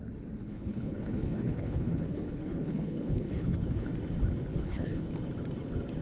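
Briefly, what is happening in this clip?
Wind buffeting the microphone over choppy water lapping at a small boat.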